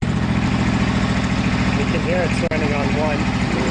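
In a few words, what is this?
lawn tractor engine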